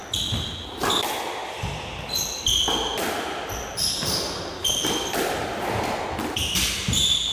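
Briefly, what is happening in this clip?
Squash rally.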